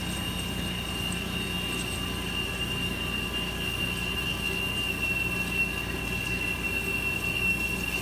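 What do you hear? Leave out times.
Vision Wide bridge-type CNC milling machine deep-hole drilling with an 8 mm drill and coolant: a steady high-pitched squeal from the cut that drifts slightly lower in pitch, over a low steady hum.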